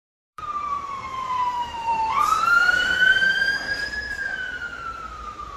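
Emergency vehicle siren in a slow wail: it starts suddenly about half a second in, falls in pitch, rises again around halfway, then falls slowly, over a low rumble of street noise.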